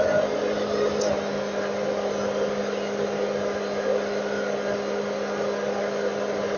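Hand-held hair dryer running on heat, a steady motor hum over the rush of blown air, now heating again after the repair. It is switched off about six and a half seconds in and the motor winds down.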